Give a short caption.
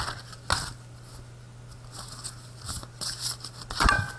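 Oracle cards being handled and shuffled: short scattered rustles and flicks of card stock.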